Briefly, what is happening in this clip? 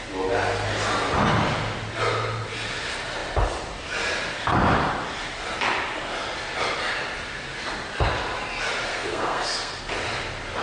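Scattered thuds on a gym's rubber floor, about seven of them at irregular intervals, over a background of indistinct voices in a large room.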